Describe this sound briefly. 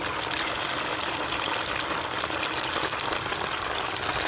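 Chili sauce and chopped garlic sizzling in hot oil in a nonstick frying pan.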